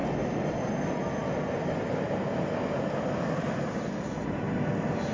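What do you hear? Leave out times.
Flying roller coaster train running at speed along its steel track, heard from on board: a steady, loud rushing rumble of the wheels on the rails and the air going past.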